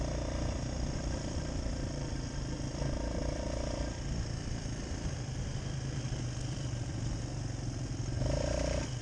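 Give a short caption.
Quad bike (ATV) engine running while being ridden along a dirt track. The engine note steps up and down a few times.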